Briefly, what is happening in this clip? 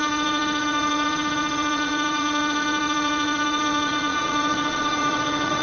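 Onboard sound of a Wing Wing Z-84 flying wing's uprated FunFighter electric motor and propeller whining in flight.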